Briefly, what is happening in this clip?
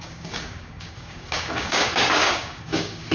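Protective plastic film and wrapping being ripped and peeled off a new dirt bike, a long run of irregular crinkling, rustling and tearing.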